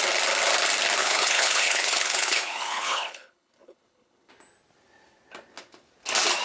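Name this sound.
impact wrench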